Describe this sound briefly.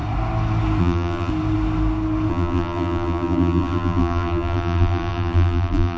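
Personal watercraft engine running at speed with wind and water rushing.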